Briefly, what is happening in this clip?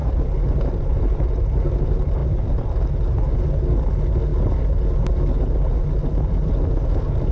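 Steady low rumble of a track bike riding fast on the wooden boards of a velodrome, picked up by a camera mounted on the bike: tyre noise on the timber mixed with wind on the microphone.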